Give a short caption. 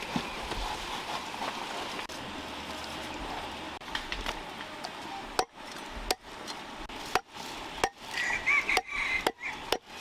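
A knife chopping a plucked duck into pieces on a chopping block.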